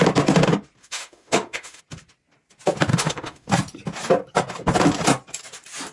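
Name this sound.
cutlery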